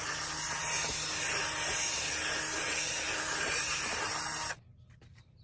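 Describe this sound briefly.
Cordless drill spinning a scrub brush over a foamy rubber floor mat: a steady motor hum under the brush's hiss.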